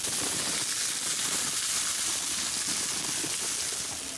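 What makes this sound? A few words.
frying food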